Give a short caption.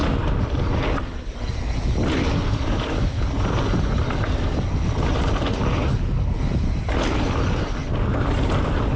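Wind rushing over the microphone and mountain bike tyres rolling fast down dirt singletrack, with frequent knocks and rattles from the bike over bumps. The rush drops away briefly a few times.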